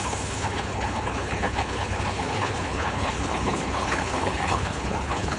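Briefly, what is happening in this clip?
Bulldozer's diesel engine running steadily with a low drone and a continuous rough clatter.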